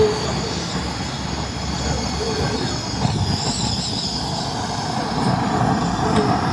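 Hand-held gas torch burning with a steady rushing hiss, its flame played on the end of a carbon-clogged exhaust pipe.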